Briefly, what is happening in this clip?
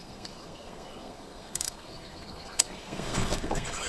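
Knocks and handling noise from an angler moving about on a plastic fishing kayak, with small birds chirping.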